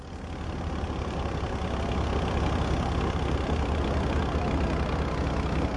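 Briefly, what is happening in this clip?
Massey Ferguson 240's three-cylinder diesel engine running steadily under load as it drives a wheat thresher.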